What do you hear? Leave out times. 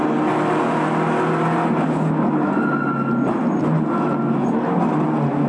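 Race car engine at racing speed, heard from inside the cabin, its pitch climbing and dropping again and again as the driver accelerates, shifts and brakes.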